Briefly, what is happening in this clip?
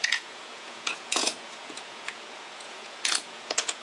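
Handling clicks and clacks as a screwdriver is set down and a plastic flashlight mount is pried and pulled out of a freeskate: about seven sharp knocks, some in quick pairs, over a steady hiss.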